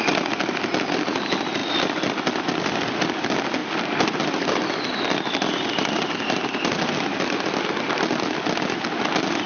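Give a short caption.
Mascletà pyrotechnics: a dense, unbroken barrage of firecracker bangs, with whistling fireworks falling in pitch over it several times.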